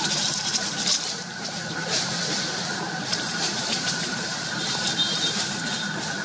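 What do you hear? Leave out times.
Steady outdoor background of hiss and hum with a constant high tone, broken by scattered light crackles and rustles.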